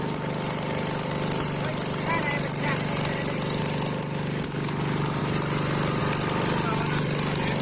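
Small petrol engine of a portable water pump running steadily at a constant speed. The sound cuts off abruptly near the end.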